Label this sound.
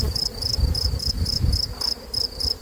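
cricket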